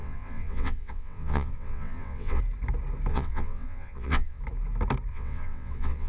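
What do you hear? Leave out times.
Rowing eight under way, heard from a camera on the hull just above the water: a steady low rush of water and wind on the microphone, with frequent sharp clicks of the oars working in their oarlocks.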